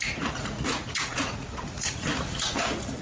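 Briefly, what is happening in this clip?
Chopsticks and a spoon clicking and scraping against ceramic bowls and a stew pot during a meal, in many short taps.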